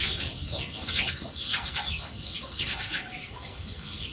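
Birds chirping in the background, many short high chirps that drop in pitch, in quick succession. A few faint taps of a knife on a plastic cutting board come about two and a half seconds in.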